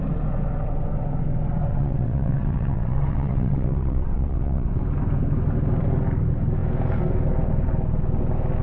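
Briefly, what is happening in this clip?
Steady drone of an aircraft in flight: engine and rotor noise made of several even tones.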